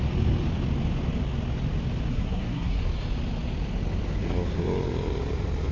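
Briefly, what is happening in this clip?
Steady low rumble of engines idling in a line of stopped buses and vans held up in a traffic jam.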